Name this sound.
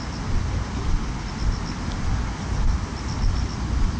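cricket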